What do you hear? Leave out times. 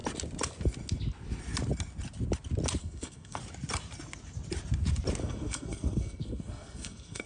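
Donkey hooves giving many sharp, irregular clicks and cracks over a low rumble, from hoof work or hooves striking hard ground.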